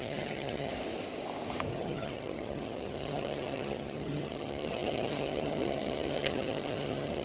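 Steady rushing of surf washing against jetty rocks, mixed with wind on the microphone, with two faint sharp clicks about one and a half seconds in and near the end.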